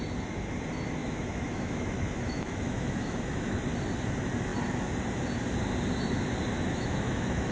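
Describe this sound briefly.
Steady machinery noise of a silicone cable production line running, the even rush and hum of the extrusion and curing line and its extraction fans, with a few faint steady tones. It grows slowly louder throughout.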